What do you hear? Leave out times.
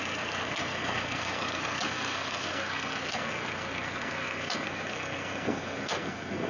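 Tractor engine running steadily behind a mechanical seedling transplanter.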